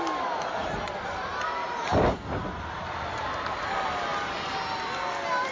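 Arena crowd cheering and shouting, with one loud thud about one and a half seconds in as a wrestler's body is slammed onto the wrestling ring's canvas.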